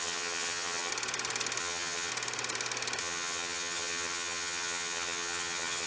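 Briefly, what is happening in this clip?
8mm film projector running with a steady mechanical whirr and hum.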